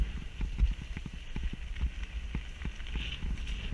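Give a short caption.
Mountain bike rolling fast over bumpy grass and dirt track, picked up by a point-of-view action camera: a continuous low rumble with frequent knocks and rattles as the bike and camera jolt over the rough ground.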